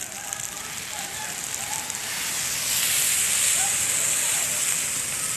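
Turkish red pine forest fire burning: a steady hiss that swells louder about halfway through, with faint distant voices.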